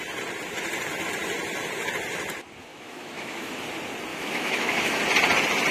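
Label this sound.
rainstorm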